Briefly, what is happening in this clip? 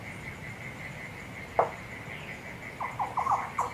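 Wild birds in Australian forest calling in about five short bursts of rapid chattering notes, over a steady high trill of crickets.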